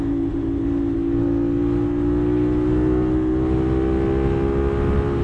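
CFMoto 450SR's parallel-twin engine running at highway speed, its pitch rising slowly as the bike gains speed, over a heavy rumble of wind noise on the microphone.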